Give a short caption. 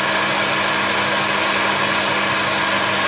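Electric blower or fan motor running steadily: an even rushing hiss over a low, constant hum.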